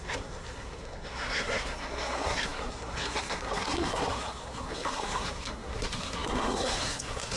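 Water sloshing and surging in several noisy swells while a baitcasting reel is cranked, reeling in a hooked hirasuzuki (Japanese sea bass).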